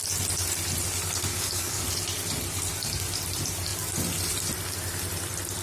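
Sliced onions frying in hot mustard oil in a kadai: a steady sizzle full of fine crackles that eases off slightly as the oil settles around them.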